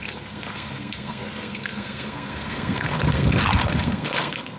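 Pool water sloshing and lapping right at the microphone, with small splashes, louder for about a second and a half a little past the middle.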